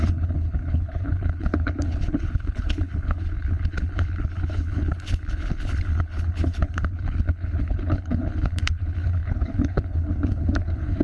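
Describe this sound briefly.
Mountain bike ridden fast down a dirt forest trail, heard from a chest-mounted camera: a steady loud rumble of wind and tyre noise on the microphone, with frequent clicks and rattles as the bike hits roots and bumps.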